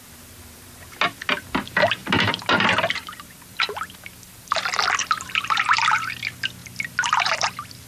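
Liquid pouring into a vessel in irregular spurts and splashes, in several stretches over a steady low hum.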